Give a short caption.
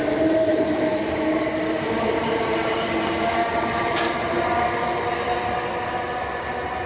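Train accelerating away.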